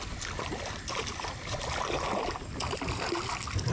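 A small hooked crappie splashing and thrashing at the water's surface as it is reeled in on a spinning reel, with many quick clicks and a burst of splashing about two seconds in.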